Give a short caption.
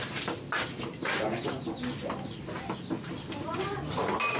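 Domestic chickens clucking.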